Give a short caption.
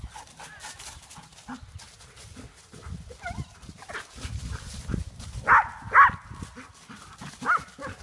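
A white shepherd and a Belgian Malinois running and tussling over dry fallen leaves, the leaves crunching and rustling under their feet.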